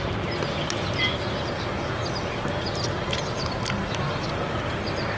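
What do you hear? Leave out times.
Birds calling.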